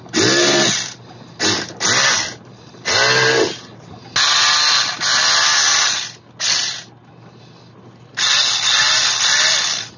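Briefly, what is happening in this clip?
Electric fillet knife running in bursts as it cuts through a walleye.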